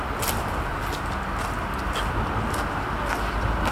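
Footsteps on a gravel path at a steady walking pace, about two steps a second, over a steady low rumble of background noise.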